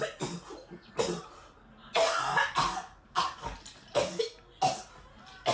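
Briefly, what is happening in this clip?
A woman coughing hard and repeatedly, choking on a piece of ice.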